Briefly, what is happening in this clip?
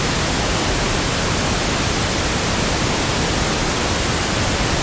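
Steady pink noise, an even hiss that does not change, laid as the background bed of a subliminal audio track.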